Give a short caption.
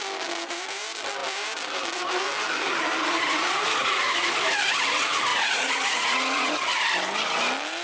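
Drift car engine revving up and down with the throttle as the car slides sideways, tyres squealing continuously on the asphalt.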